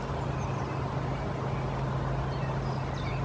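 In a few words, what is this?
rain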